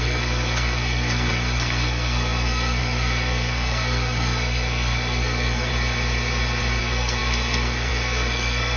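Milling machine running steadily without cutting, a steady low hum with its spindle turning.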